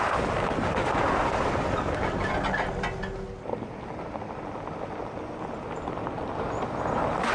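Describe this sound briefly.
Pickup truck driving past on a dirt and gravel trail, its tyres crunching over stones as the engine runs. There are two passes.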